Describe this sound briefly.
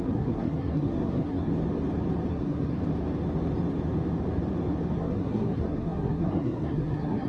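Jet airliner cabin noise at cruise: a steady, deep rush of engine and airflow sound heard from inside the cabin.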